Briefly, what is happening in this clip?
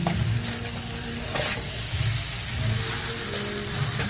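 Glass noodles with dried shrimp and vegetables sizzling as they are stir-fried in an aluminium wok, with a metal spatula scraping and clacking against the pan at irregular moments.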